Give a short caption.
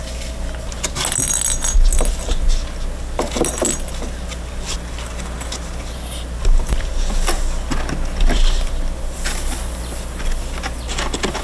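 Cats batting at a play-ball scratcher toy, knocking the balls about inside it and clawing at it, in irregular bursts of clicking and rattling with quieter stretches between.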